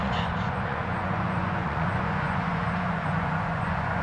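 Graupner Husky 1800S foam RC plane in flight, its electric motor and propeller giving a steady low drone over a hiss of outdoor noise.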